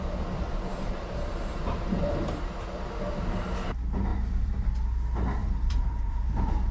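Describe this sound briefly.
Kintetsu Hinotori limited express electric train running, heard from inside the car: a steady low rumble of the running gear with occasional short clicks and knocks.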